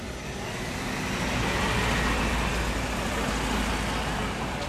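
A car driving past close by on a paved street: engine rumble and tyre noise building over the first couple of seconds and holding loud until near the end.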